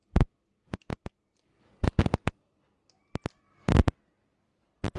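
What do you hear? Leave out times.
A dozen or so sharp clicks and taps at an irregular pace.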